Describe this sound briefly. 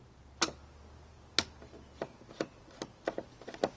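Phillips screwdriver worked by hand, backing out the screws of a small bracket plate on a kayak deck.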